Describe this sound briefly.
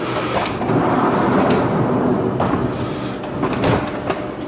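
Sliding entrance door rumbling along its track, with scattered clicks and knocks.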